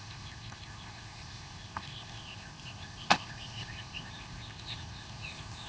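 Many birds chirping, short rising and falling calls several times a second, with one sharp click a little past halfway.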